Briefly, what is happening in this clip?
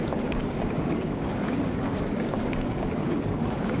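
Rushing river water: a steady, even wash of flowing water.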